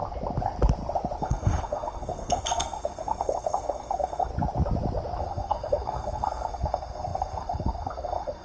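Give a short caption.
Dry ice bubbling vigorously in a cup of water, a steady fizzing churn as it sublimates into fog, with a few sharp clicks.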